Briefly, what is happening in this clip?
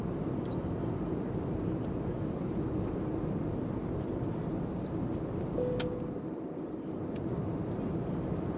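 Steady cabin noise of an airliner in flight.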